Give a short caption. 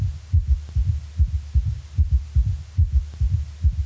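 Heart sounds as heard through a stethoscope: a quadruple rhythm.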